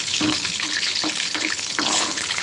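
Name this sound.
frying cashews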